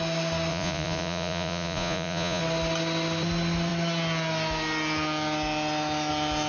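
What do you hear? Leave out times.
Benchtop thickness planer running as an end-grain cutting board in a sled of wooden strips feeds through it.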